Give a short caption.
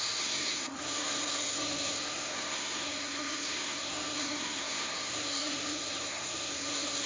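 Multicam 3000 CNC router spindle running at a steady 18,000 rpm, a constant hum with overtones, as a small end mill cuts PEEK plastic, over a steady loud hiss.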